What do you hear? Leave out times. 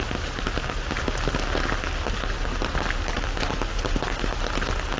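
Rain falling on an umbrella overhead: a dense, irregular pattering of sharp drop hits over a steady hiss of rain.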